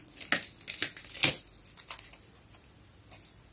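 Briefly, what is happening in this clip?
Thin clear plastic bag crinkling and crackling as it is pulled open and off a small toy figure by hand.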